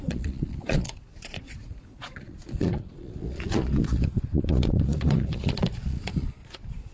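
Irregular clicks, knocks and low rumbling of a plastic hand pump sprayer being handled and pumped close to the microphone.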